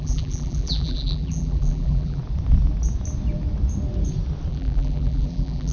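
Small birds chirping in short, high calls scattered throughout, with one longer call about half a second in, over a steady low rumble.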